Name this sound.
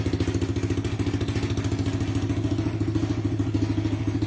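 ATV engine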